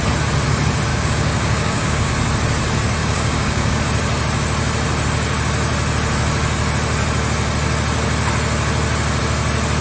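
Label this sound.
baler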